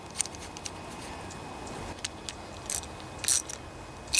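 Small metal clicks and a few short scraping sounds of a driver turning the float bowl bolt on a Honda lawnmower carburetor, snugging it down.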